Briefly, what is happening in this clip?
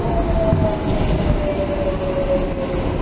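New York City subway 4 train running on elevated track, heard from inside the car: a steady rumble of wheels on rail.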